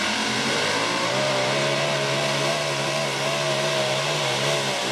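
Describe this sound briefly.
The supercharged engine of a modified pickup pulling a sled at full throttle, its revs wavering up and down under the load.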